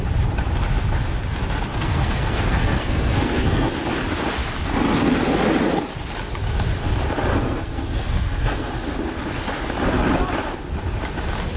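Wind rushing and buffeting over an action camera's microphone during a downhill ski run, with the hiss and scrape of skis on hard-packed groomed snow.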